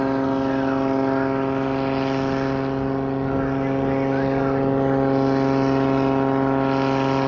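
Aerobatic biplane's piston engine and propeller droning at a steady pitch overhead, a little louder partway through. Near the end the tone shifts and the sound drops in level.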